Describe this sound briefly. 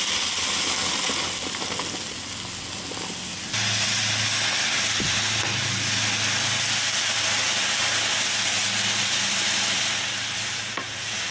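Molten lead sizzling and hissing in a sand mould as moisture in the sand flashes to steam.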